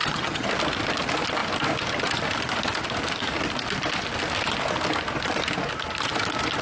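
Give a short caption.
Heavy rain, a steady hiss full of fine drop hits.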